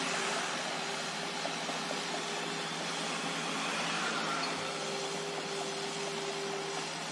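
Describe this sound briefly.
Hydraulic excavator working: its diesel engine runs steadily under load, with a hydraulic whine that shifts in pitch as the boom and bucket move.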